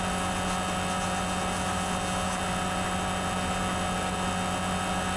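Steady electrical hum and hiss from the recording setup: several constant tones over an even hiss, unchanging throughout.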